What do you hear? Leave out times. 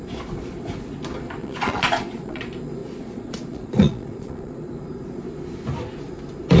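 Scattered knocks and clicks of kitchen things being handled and set down, like a cupboard door and containers, over a low steady hum.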